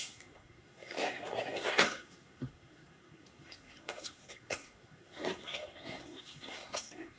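Disposable exam gloves being pulled on and worked over the fingers: rubbery rustling and stretching with a few sharp snaps, the loudest about one and a half seconds in.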